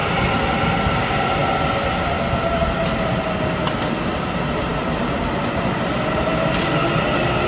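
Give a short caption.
Taiwan Railway EMU900 electric commuter train moving along an underground station platform: a steady heavy rumble of wheels on rail, with electric motor whine sliding up and down in pitch.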